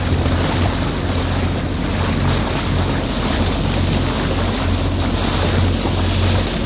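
Motorboat engine running steadily at cruising speed, a constant low drone, with water rushing and splashing along the hull and wind buffeting the microphone.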